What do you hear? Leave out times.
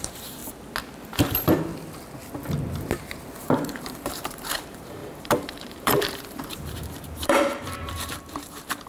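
Irregular metal clinks and knocks as a wrench and a loosened rusty bolt are handled and the bolt is worked out of an old rear trailing arm's bracket and bushing. A few of the knocks stand out sharply.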